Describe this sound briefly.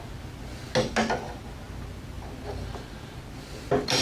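Metal pry bar knocking and clinking against a steel mower deck and its pulleys as a new drive belt is pried over them. A few scattered knocks.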